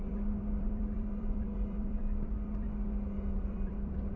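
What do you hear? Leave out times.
A motor vehicle running steadily, with a constant low hum and rumble.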